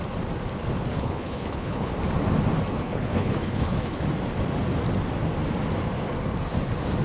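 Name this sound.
wind noise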